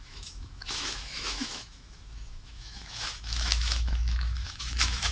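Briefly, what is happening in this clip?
Irregular crinkling and crunching as American Hairless Terrier puppies scramble and chew among sheets of newspaper.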